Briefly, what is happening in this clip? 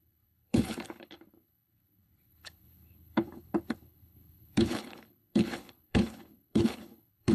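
Claw hammer smashing into the shards of a broken glass jar: sharp cracks with glass clinking. There are two blows, a pause with three light taps.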